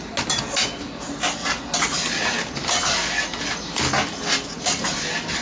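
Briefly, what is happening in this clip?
Irregular clicks, knocks and rattles of the plastic and metal parts of a Lenovo G450 laptop as its display assembly and hinges are handled and lifted off the base.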